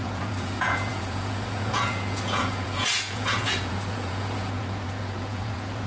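Metal skimmer and wire strainer clinking against the rim of a large kazan and a plate while fried pieces are lifted out of the oil: about six sharp taps between about a half and three and a half seconds in, the loudest near the middle, over a steady low hum.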